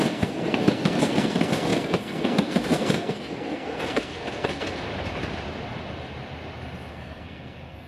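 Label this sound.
train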